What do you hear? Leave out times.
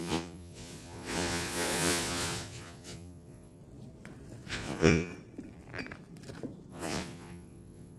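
Plastic shopping bags rustling and crinkling as groceries are unpacked. Glass bottles and jars knock and clink on a table top, with a couple of sharper knocks.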